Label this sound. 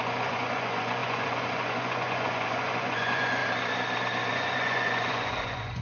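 lathe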